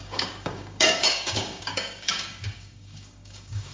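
Dishes and cutlery clinking and clattering in a kitchen sink as they are washed by hand, a run of knocks and scrapes that is loudest about a second in.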